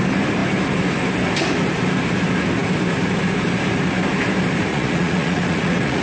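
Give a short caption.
Steady hum and roar of glass-shop equipment: furnace burners and fans.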